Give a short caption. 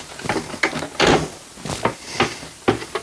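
Harbor Freight Titanium welder being lowered into a plastic Milwaukee Packout crate, its case knocking and scraping against the crate's walls. There is a loose string of light knocks and rubs.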